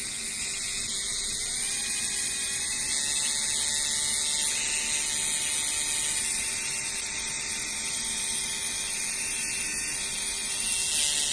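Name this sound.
electric motor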